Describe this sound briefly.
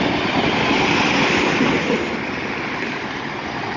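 Continuous noise of freeway traffic: tyres and engines of cars and trucks on a multi-lane highway.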